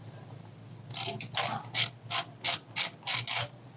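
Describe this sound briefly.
Hand socket ratchet clicking as it backs out a starter mounting bolt. A few scattered clicks.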